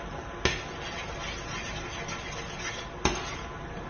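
Metal spoon stirring a cheese sauce in a stainless steel saucepan, scraping round the pan with two sharper clinks against its side, one about half a second in and one about three seconds in.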